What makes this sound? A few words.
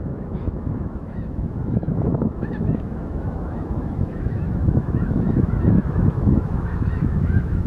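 bird flock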